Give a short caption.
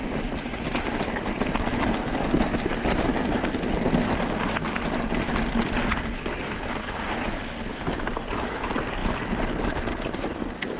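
Mountain bike rolling fast over a loose, rocky trail: tyres crunching on gravel and stones, with steady rattling and small knocks from the bike.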